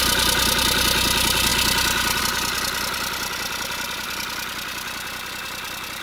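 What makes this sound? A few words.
diesel engine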